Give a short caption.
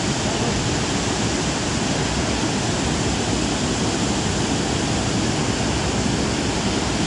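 Gaganachukki waterfall rushing steadily in heavy flow, a dense, unbroken roar of falling water.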